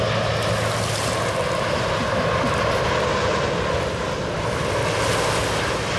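Jet airliner passing low overhead on its landing approach: a steady jet engine noise that holds throughout.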